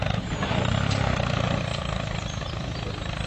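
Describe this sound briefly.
A small tractor motor running steadily with a low, pulsing drone under a hiss. It dips briefly a few times, with scattered light clicks.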